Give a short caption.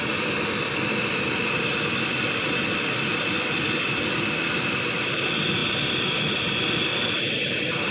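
Handheld gas blowtorch burning steadily with a loud rushing hiss as it heats a steel ball to red hot.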